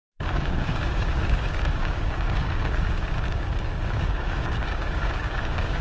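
Wind buffeting the microphone of a camera carried on a moving electric unicycle: a steady rushing noise, heaviest in the low end. The sound cuts out completely for a moment just after the start.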